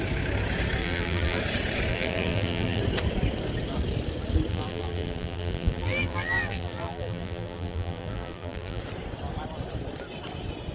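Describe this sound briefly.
Outdoor ambience of people's voices in the background with traffic.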